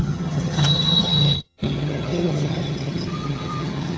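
Car engine running at low speed, heard from inside the cabin. It breaks off in a brief silence at an edit, followed by open forecourt ambience with faint voices.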